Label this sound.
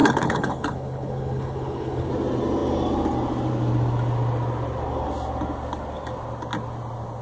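sewing machine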